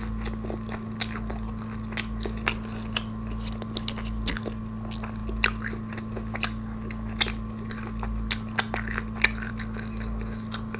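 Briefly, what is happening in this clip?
Close-miked biting and chewing of crisp crumb-coated fried paneer momos (kurkure momos), with many sharp crunches spaced irregularly. A steady low electrical hum runs underneath.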